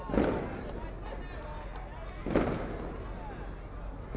Walking through the site in protest, People and students occupied the Legislative Yuan
Binaural recordings